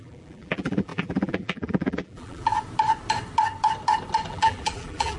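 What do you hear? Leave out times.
Kitchen preparation sounds: scattered clicks and knocks of utensils and containers.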